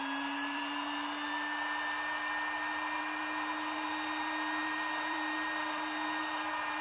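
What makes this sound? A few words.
drill press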